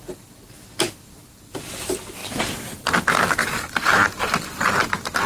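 Model train locomotive trying to run on the track: a single click about a second in, then from about three seconds in irregular clicking and rattling, which the owner thinks might be a problem with its gears.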